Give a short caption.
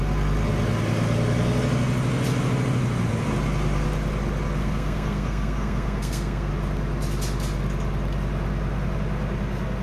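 Scania N320UB city bus's five-cylinder diesel engine running with an open exhaust as the bus drives, heard from inside the cabin.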